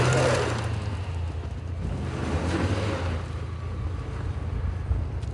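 A car engine running steadily under a loud hiss. It cuts in abruptly and eases off slightly toward the end.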